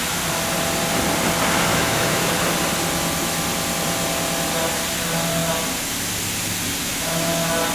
Fuying Rd., Xinzhuang Dist., New Taipei City - the voice of the factory
Sound from Factory, Traffic Sound
Zoom H4n +Rode NT4